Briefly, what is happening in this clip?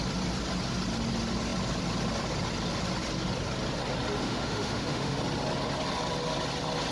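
Mahindra Thar's engine idling steadily.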